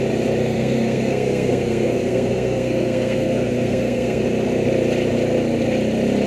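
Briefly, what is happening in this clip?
ATV engine running steadily while under way at a constant pace.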